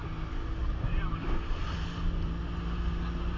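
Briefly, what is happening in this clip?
Outboard motor of an open fibreglass boat running steadily under way, with wind on the microphone and water rushing past the hull.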